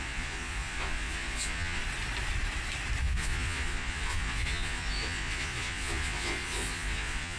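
Heavy rain falling steadily, pattering on the pool water and wet paving, with a few low rumbles around the middle.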